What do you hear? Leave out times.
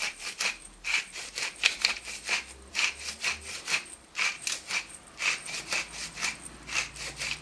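Pepper mill twisted by hand, grinding peppercorns in repeated bursts of rapid clicks with short pauses between turns.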